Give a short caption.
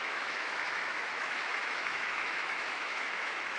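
Audience applauding.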